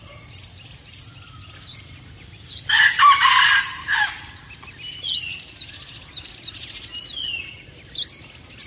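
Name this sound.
rooster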